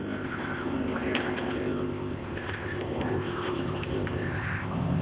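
A steady low hum from a motor running at a constant speed, with a few faint clicks.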